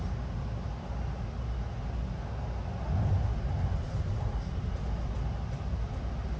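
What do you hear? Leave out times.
Honolulu Skyline metro train running on its elevated guideway, heard from inside the car.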